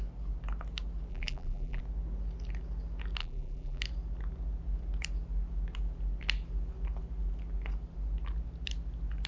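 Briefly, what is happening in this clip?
Metal twin-ball facial roller worked over a face.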